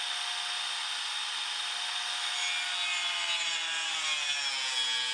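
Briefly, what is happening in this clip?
Angle grinder with a cutting disc cutting through birch poles: the motor's whine sags in pitch each time the disc bites into the wood and climbs back as it frees.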